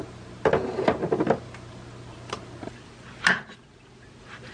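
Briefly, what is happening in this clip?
Groceries being handled: rustling packaging and light knocks in irregular bursts.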